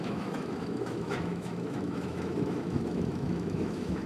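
Electric sliding gate opener's rack-and-pinion gear motor running steadily, driving a corrugated steel gate closed along its track, with a few light rattles and clicks along the way; a test run of the closing travel toward the closing limit switch.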